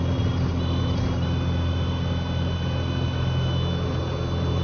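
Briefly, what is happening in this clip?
Light aircraft's piston engine and propeller droning steadily, heard from inside the cabin.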